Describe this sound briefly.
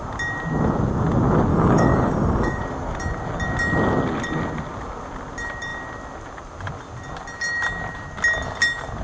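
Bicycle ride heard from a helmet camera.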